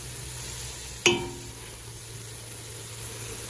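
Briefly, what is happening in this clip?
Onions and red peppers sizzling in a pot as a wooden spoon stirs them in with red lentils.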